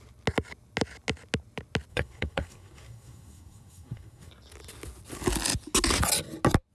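Stylus tip tapping on a tablet's glass screen while short dashes are drawn: a run of about nine quick taps, three or four a second. Near the end, a louder rubbing scrape for about two seconds that stops suddenly.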